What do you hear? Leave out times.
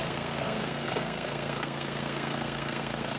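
Engine of a hydraulic log splitter running steadily as the machine splits rounds, its pitch shifting now and then.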